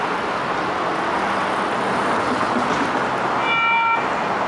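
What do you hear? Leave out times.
Sacramento light rail train running steadily through the grade crossing.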